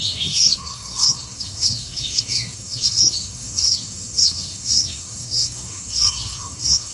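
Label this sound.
bird nestling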